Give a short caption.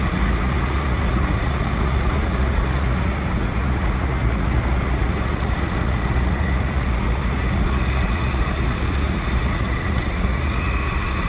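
KTM 1090 Adventure motorcycle's V-twin engine running steadily on the move, under a thick, even rushing noise.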